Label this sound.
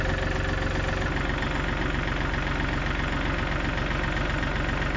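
tractor engine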